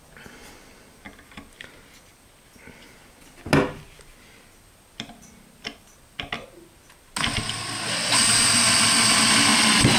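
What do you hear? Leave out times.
Cordless DeWalt 20V drill driving a wood screw down into a countersunk pilot hole in a pine board.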